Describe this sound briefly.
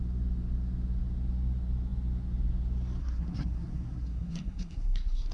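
Car engine and tyre rumble heard from inside the cabin while driving.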